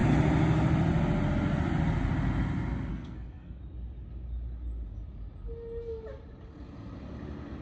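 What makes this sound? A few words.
garbage truck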